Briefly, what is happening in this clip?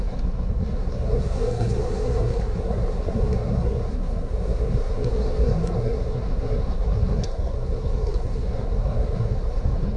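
Steady wind rush on a bicycle-mounted GoPro's microphone while riding at race speed, with tyre and road noise underneath.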